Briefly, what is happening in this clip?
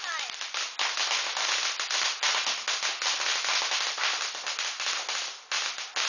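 Firecrackers going off in a continuous, dense run of sharp cracks.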